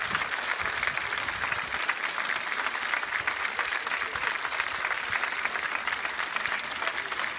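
A large crowd applauding steadily, a dense sound of many hands clapping.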